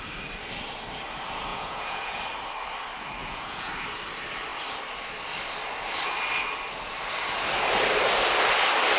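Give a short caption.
Airbus A400M Atlas's four Europrop TP400-D6 turboprop engines running as the transport comes in to land and rolls down the runway.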